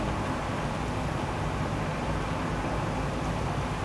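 Heavy rain pouring down steadily, an even hiss that does not let up.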